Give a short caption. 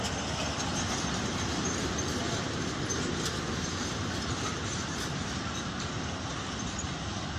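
A freight train of covered wagons rolling past, its wheels running on the rails in a steady rumble, with scattered clicks over the rail joints.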